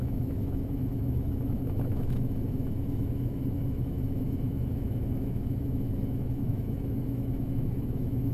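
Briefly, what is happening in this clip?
Combine harvester running while shelling corn, a steady low drone of engine and threshing machinery heard from inside the cab.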